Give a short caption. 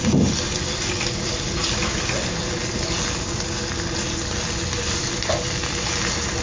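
Raw beef, rice and egg sizzling in a very hot stone bowl as two metal spoons stir them.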